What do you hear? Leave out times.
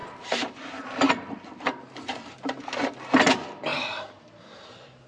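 Heavy truck clutch, pressure plate and disc, being held up by hand and worked against the flywheel to seat it, with irregular metal knocks, clicks and scraping.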